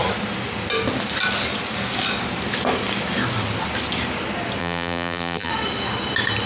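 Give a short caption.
A spoon stirring and scraping crumbled bread and vegetables in a metal pan, with scattered light knocks of the spoon against the pan over a faint sizzle.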